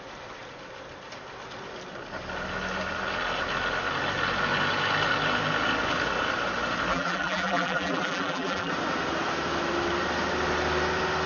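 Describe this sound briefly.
1949 Bedford OB coach's six-cylinder petrol engine and drivetrain, heard from the cab.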